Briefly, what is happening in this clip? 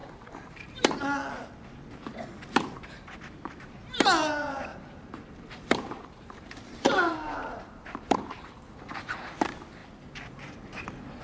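Clay-court tennis rally.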